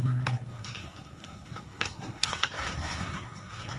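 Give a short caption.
Dry palm fronds and leaf litter rustling and crackling, with scattered sharp clicks, as a gloved hand takes hold of a tethered monitor lizard lying in them.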